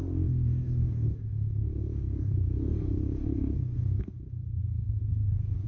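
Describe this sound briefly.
Motorcycle engine running steadily while riding.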